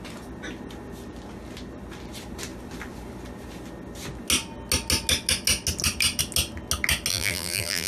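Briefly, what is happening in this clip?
Eggs knocked against the rim of a ceramic bowl and cracked open, a few scattered sharp taps.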